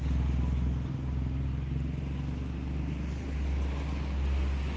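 Diesel engine of a Mitsubishi Fuso truck idling steadily, a low even drone heard close to the front wheel.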